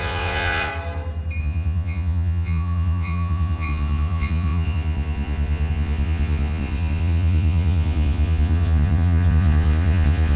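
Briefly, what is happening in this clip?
Diesel freight locomotives, an EMD SD40-2 leading a GP15-1, rumbling steadily past while the lead unit's air horn sounds.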